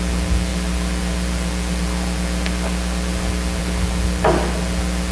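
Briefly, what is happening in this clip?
Steady electrical mains hum.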